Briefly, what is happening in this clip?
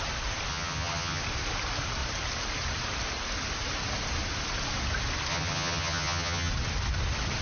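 Heavy rain falling steadily and splashing on a wet, puddled street.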